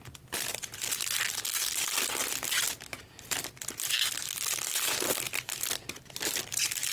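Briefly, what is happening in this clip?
Foil trading-card pack wrappers crinkling and tearing as Topps Chrome packs are ripped open and handled, in irregular bursts with brief pauses.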